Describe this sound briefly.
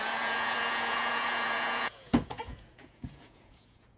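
A heat gun running with a steady whir as it re-melts hot glue that has cooled and hardened.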